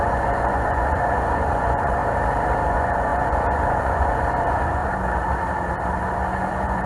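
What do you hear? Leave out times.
Jet boat engine running steadily while the boat is under way, heard from the boat's own bow.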